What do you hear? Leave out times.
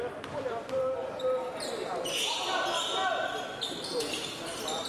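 Basketball bouncing on a hardwood gym floor, with people talking throughout and everything echoing in a large gym.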